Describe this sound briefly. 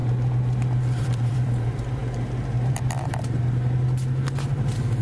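Car running in slow traffic, heard from inside the cabin: a steady engine and road hum, with a few short clicks and knocks.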